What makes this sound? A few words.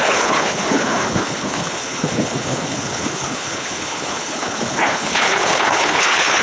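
wind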